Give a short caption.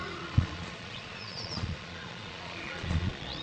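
Low thuds of feet on the ground during a footwork drill, loudest a few times, with small birds chirping in short quick groups of high notes now and then.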